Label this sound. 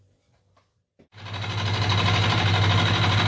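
milling machine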